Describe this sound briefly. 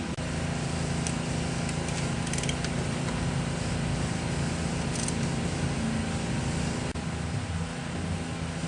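A steady low mechanical hum, with a few short, sharp clicks scattered through it.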